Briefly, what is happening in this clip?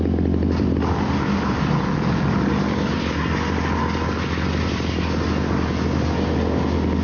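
Engine running steadily with a constant low hum.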